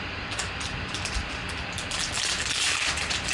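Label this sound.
foil wrapper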